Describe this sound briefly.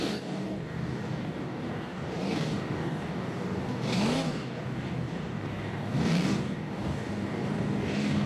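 Mud truck engines revving hard, their pitch climbing and dropping again and again as they accelerate through a mud pit. Sharp spattering noise comes with the flying mud.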